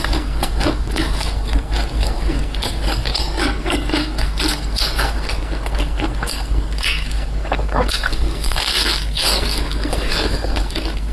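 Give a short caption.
Close-miked crunching and chewing of crispy deep-fried food, with many crisp bites and crackles, over a steady low hum.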